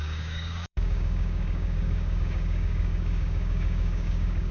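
Four-wheel-drive vehicle's engine running with a steady low drone, cut off for a split second about a second in, then carrying on steadily.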